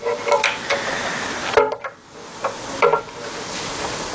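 About half a dozen irregular knocks and clinks of hand tools being handled during engine work, some with a brief metallic ring. The loudest comes a little under two seconds in.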